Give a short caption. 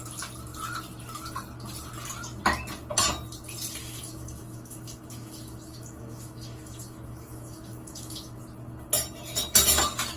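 A small mixing bowl and spoon being washed at a sink: scattered clinks and knocks of the spoon against the bowl, coming in a few clusters, with water running at times.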